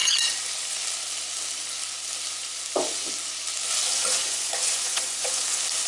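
Chopped onion sizzling in hot oil in a stainless steel pot, with a spoon clinking on a china plate just after the start, then knocking and scraping against the pot as the onion is stirred.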